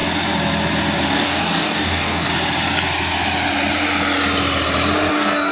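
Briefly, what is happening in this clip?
Sonalika DI-50 RX tractor's diesel engine running steadily.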